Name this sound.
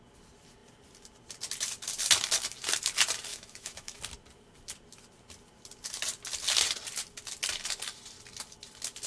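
card pack wrapper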